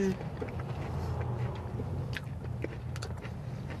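People chewing mouthfuls of soft cream-filled donut, with small wet mouth clicks, over a steady low rumble. It opens with a brief hummed "mm".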